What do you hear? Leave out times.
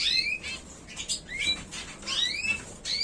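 A room of caged European goldfinches and canaries twittering: many quick, high chirps from several birds overlap almost without pause.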